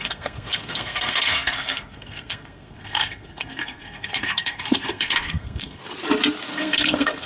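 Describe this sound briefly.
Hands working fish out of a wet fishing net on loose gravel.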